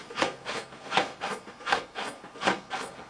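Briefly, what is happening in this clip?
ZOLL AutoPulse automated CPR device running on a manikin, its load-distributing band cinching and releasing around the chest.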